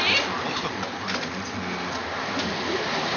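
A steady, noisy rumble with faint, muffled voices.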